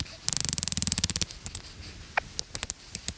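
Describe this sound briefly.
Fox Aruru folding knife's blade cutting and scraping into a wooden stake while carving a notch. A quick run of strokes comes first.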